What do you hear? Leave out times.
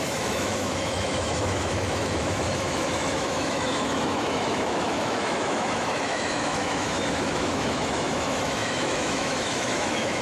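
Double-stack intermodal freight cars rolling past at close range: a steady, loud rumble and clatter of steel wheels on the rails, with thin high wheel squeals over it.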